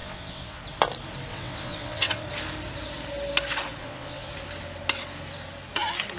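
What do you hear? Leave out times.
Metal spatula scraping and knocking against a wok at irregular intervals as catfish pieces and holy basil are stir-fried, with a light sizzle of hot oil underneath.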